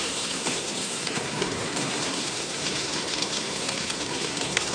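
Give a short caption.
A hamburger patty frying in its own fat and juices in a frying pan: a steady sizzle with scattered pops of spitting grease.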